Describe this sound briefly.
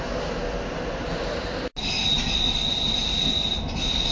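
A Tyne and Wear Metro train running into an underground platform.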